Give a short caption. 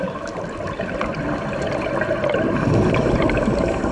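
Scuba diver breathing through a regulator, heard underwater through the camera housing.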